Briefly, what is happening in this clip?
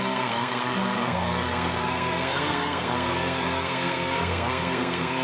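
Husqvarna 555 two-stroke chainsaw running at full throttle while cutting through a thick log, its engine pitch wavering up and down as the chain works under load in the wood.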